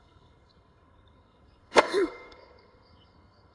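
A single sharp crack of a tennis racket striking the ball on a serve about one and a half seconds in, followed by a short vocal sound. Faint bird chirps are heard throughout.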